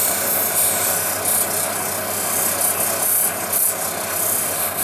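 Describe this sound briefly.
Opal stone rubbing against a running, water-fed 3000-grit flexi wheel on a lapidary machine, over the steady hum of its motor: the pre-polish stage before cerium oxide.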